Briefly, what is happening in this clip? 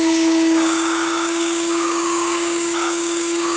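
Shop vac switched on.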